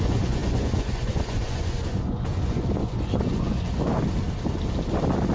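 Wind buffeting the microphone over the steady low rumble of a fishing boat at sea.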